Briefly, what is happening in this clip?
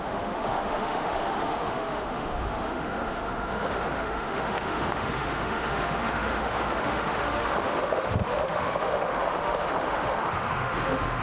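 Cummins ISB 5.9L diesel engine of a 2007 Ford F650 dump truck running as the truck drives slowly past, getting a little louder as it comes closer.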